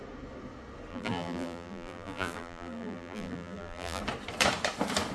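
A folded paper instruction sheet rustling and crinkling as it is handled. There are a few separate rustles at first, then busier, louder rustling over the last couple of seconds as the sheet is moved and unfolded.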